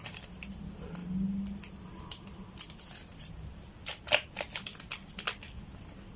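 Small plastic bag crinkling and rustling as gloved hands handle and open it, with scattered light clicks; a quick run of sharper crinkles comes a little past halfway.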